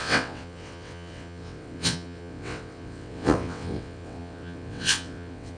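About five short, sharp clicks and taps, spread over a few seconds with quiet room tone between them. They come from a small die-cast toy car with a plastic base being handled and turned over in the fingers.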